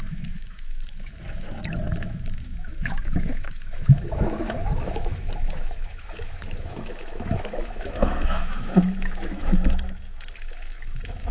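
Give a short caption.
Underwater ambience: water moving and gurgling.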